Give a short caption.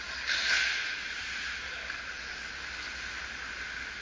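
Ice hockey play.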